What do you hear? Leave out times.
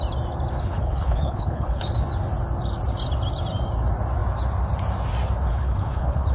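Small songbirds chirping and singing on and off, over a steady low rumble.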